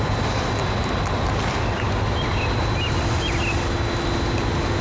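Steady low outdoor background rumble with a few faint, short high chirps about two to three seconds in.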